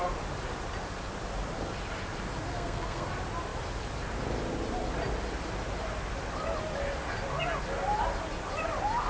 Record by : Alexadros hadjitimotheou
Αποκεντρωμένη Διοίκηση Ηπείρου - Δυτικής Μακεδονίας, Ελλάς, 7 August 2021, 20:52